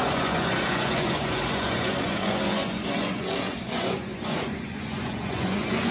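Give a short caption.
Several demolition derby pickup trucks' engines running and revving as the trucks ram and push against each other, the pitch rising and falling throughout.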